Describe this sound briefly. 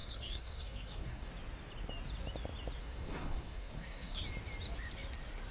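Wild birds singing in the background, a stream of short falling chirps throughout, over a steady high hiss and a low rumble of wind on the microphone. Four or five sharp clicks stand out here and there.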